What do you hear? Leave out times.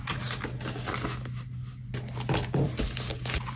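Paper banknotes and an envelope being handled: soft rustling and crinkling with a few light taps.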